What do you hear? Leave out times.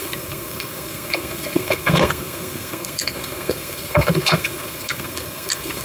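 Hand tools clicking and knocking at the wheel hub of a 1953 Gravely Model L walk-behind tractor as the wheel is unbolted.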